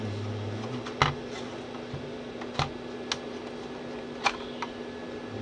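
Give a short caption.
Plastic case of an M-Audio Fast Track Pro USB audio interface being handled while it is taken apart: five or six sharp clicks and knocks.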